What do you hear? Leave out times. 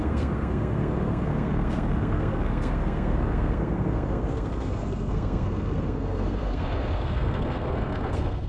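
Paramotor engine and propeller droning steadily in flight.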